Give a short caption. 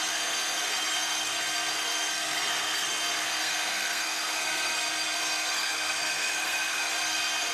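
Handheld craft heat tool running steadily, its fan blowing hot air to dry water-sprayed ink on card pieces. A constant whir with a faint high-pitched whine.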